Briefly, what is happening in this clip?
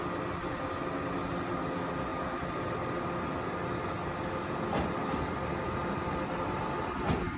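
JR West Kakogawa Line local electric train approaching the platform.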